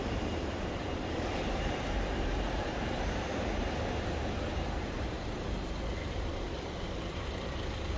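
Steady road traffic noise from a slow queue of cars and vans with engines running, dominated by a low rumble.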